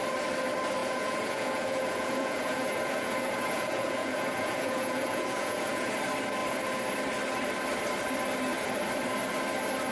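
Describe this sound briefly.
Dry offset cup printing machine running steadily: a continuous mechanical drone with a few constant tones, and no let-up or change in speed.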